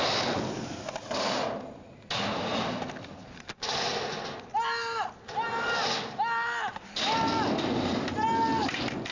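Skateboard wheels rolling on concrete with a coarse rushing noise. Midway through come five short, steady-pitched hoots about two-thirds of a second apart.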